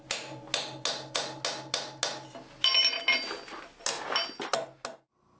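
Hand hammer striking a hand-held top tool on a red-hot iron bar on the anvil, forging an offset: a quick run of ringing metallic blows, about three a second, in three bursts with short pauses, stopping a little after four and a half seconds in.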